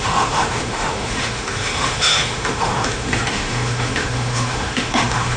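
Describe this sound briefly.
Irregular light metallic clicks and knocks from a Bell & Howell 16mm projector's mechanism being worked by hand, the film fed through its sprockets. A faint steady low hum runs underneath.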